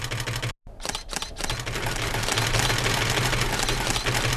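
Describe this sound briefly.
Many DSLR camera shutters firing in rapid bursts, a dense overlapping clatter of clicks.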